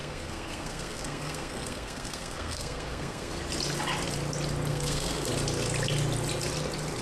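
Water from a handheld shower sprayer running over hair into a salon shampoo basin, with small drips and splashes.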